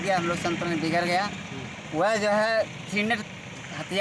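A man speaking, with a vehicle engine running steadily behind him, and a pause of about half a second in his speech near the middle.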